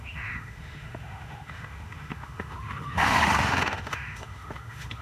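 A horse sounds once, a loud, noisy call lasting about a second a little past halfway through. Light clicks and a couple of faint chirps sound around it.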